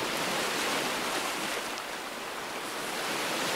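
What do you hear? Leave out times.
Recorded ocean waves washing ashore: a steady rushing surf that slowly swells and eases.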